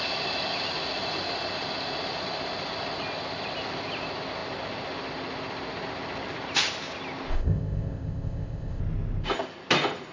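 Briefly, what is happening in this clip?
About a dozen hammer blows on a semi-trailer's stuck tandem slider locking pins, sharp separate strikes in quick clusters, struck to free the pins so the axles can be slid. A steady hiss comes before them, and a low steady hum sets in after.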